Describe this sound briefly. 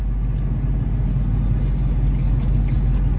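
Steady low rumble of the car idling, heard inside its cabin, with faint small clicks of chewing on top.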